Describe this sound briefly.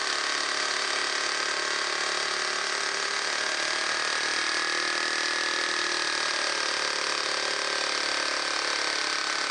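Ossel P431 jigsaw sawing through 12 mm plywood, its motor running steadily under load as the blade cuts, with a constant whine that wanders slightly in pitch.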